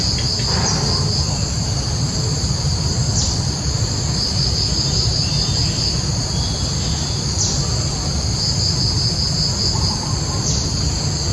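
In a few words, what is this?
insects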